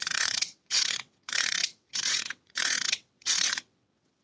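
Aperture ring of an SMC Pentax 55mm f/1.8 lens turned quickly back and forth six times, each sweep a rapid run of detent clicks. The ring turns freely and snaps through its stops with no resistance.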